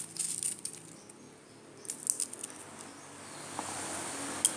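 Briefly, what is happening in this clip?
Metal kitchen utensils clinking and knocking against cookware in a series of sharp clinks.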